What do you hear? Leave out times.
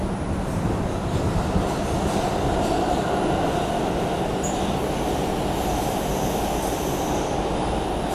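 Inside a moving R142 subway car: steady rumble of the wheels on the rails with a constant low hum.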